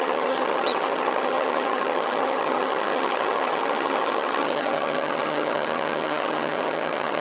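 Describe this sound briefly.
Locomotive cab noise while running.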